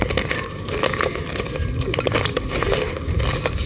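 Dry multani mitti (Fuller's earth) chunks being crushed and crumbled between the fingers into a clay pot: irregular crisp cracks and crackles as the lumps break, over a gritty rustle of powder falling.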